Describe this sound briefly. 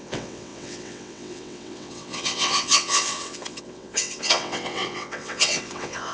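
Metal utensil clinking and scraping against a cast iron skillet and a ceramic plate as the cornbread is cut and served.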